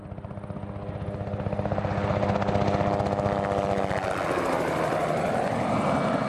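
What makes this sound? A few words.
helicopter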